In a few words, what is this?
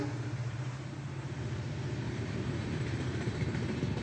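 train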